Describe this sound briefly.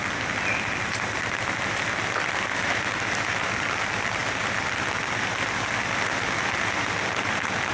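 Steady rain falling, a dense hiss of drops with many close, sharp drop hits.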